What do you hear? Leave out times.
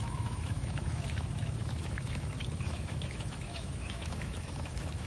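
Several cats chewing and licking at a cooked chicken carcass: many small, irregular wet clicks and crunches of eating, faint over a steady low hum.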